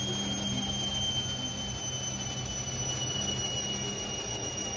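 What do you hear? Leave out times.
Candy CS1292D3 front-loading washing machine in its final spin.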